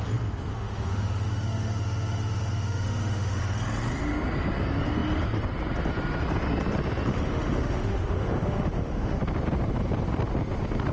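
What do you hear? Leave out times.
Royal Enfield Interceptor 650's parallel-twin engine idling.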